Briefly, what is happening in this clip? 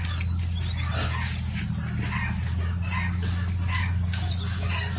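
Outdoor rural ambience: a steady high-pitched insect drone over a low steady hum, with scattered faint chirps.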